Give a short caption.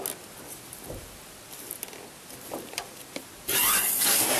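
Hands working washing-machine hose fittings and a water valve: scattered clicks, knocks and rustles.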